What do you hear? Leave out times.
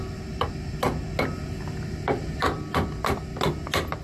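Hammer tapping the planetary gear carrier onto its shaft in a Massey Ferguson 461 front-wheel hub: a long run of sharp metallic taps.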